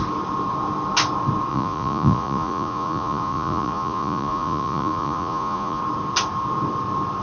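Power Mac G5 iMac running quietly during boot: a steady hum with a thin steady whine over it. The cooling fans are holding steady instead of ramping up and down, the sign that the hard-drive thermal sensor fault is cured. Two brief clicks, about half a second in and near the end.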